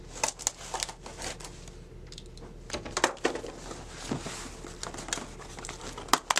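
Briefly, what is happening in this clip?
Cardboard laptop box being handled and opened by hand: irregular scrapes, taps and crinkling of cardboard and packing tape as the box is turned over and its tab torn open.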